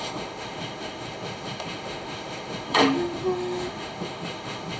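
A metal spoon clinks sharply once against a ceramic plate about three seconds in, with faint, quiet scrapes and taps of cutlery around it.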